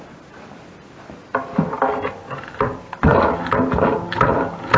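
A long flat metal tool scraping and knocking in the gasket channel of a wood furnace's metal clean-out door, clearing out old gasket and cement. It starts about one and a half seconds in as irregular scrapes and sharp clicks, with the loudest knocks in the second half.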